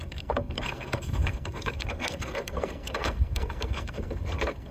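Irregular light clicks and rustles from gloved hands handling a 3D-printed plastic RC jet, over a low rumble of wind on the microphone.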